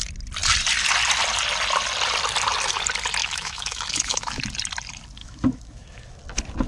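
Water and whitebait poured from a container into a plastic colander, splashing and draining for about four seconds. The pour stops, followed by a few small knocks near the end.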